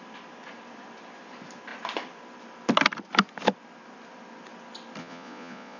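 Handling noise: a short rustle about one and a half seconds in, then a quick run of four or five loud knocks and clicks about two and a half seconds in, over a faint steady electrical hum.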